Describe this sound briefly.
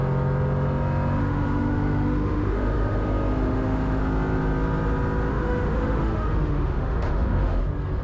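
BMW 325 Cup race car's engine, heard from inside the car, pulling hard on track.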